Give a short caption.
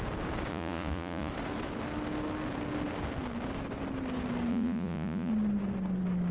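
F1000 race car's 1000 cc motorcycle-derived engine at racing speed, heard onboard over heavy wind rush.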